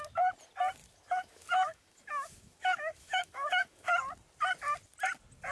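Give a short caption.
Beagles baying as they trail a rabbit: rapid, repeated short cries that run on with a few brief breaks.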